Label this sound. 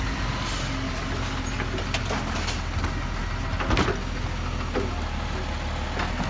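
garbage truck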